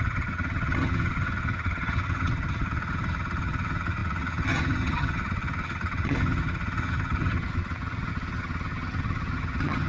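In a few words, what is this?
dirt bike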